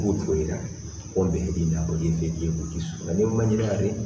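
A man talking in three stretches with short pauses, over a steady high-pitched tone that runs without a break.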